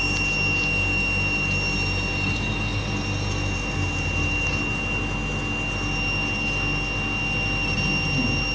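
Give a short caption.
CO2 laser cutting machine cutting teak veneer.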